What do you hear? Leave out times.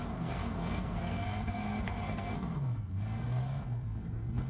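SR20-swapped BMW E36's four-cylinder engine revving up and down over and over as the car slides around on loose dirt, with tyre noise.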